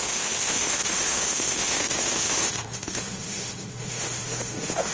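Thin clear plastic garment bag crinkling and rustling as it is pulled open and the pants are slid out. The crinkling dies down about three seconds in, leaving only faint handling sounds.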